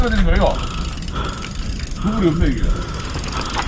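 Mountain bike's rear freehub ratchet ticking rapidly as the bike is pushed downhill on foot, with the wheel freewheeling. Two short wordless voice sounds come near the start and about two seconds in.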